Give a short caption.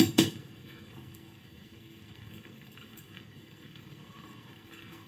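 Pork bone and vegetable soup simmering in a stainless steel pot, a faint steady bubbling.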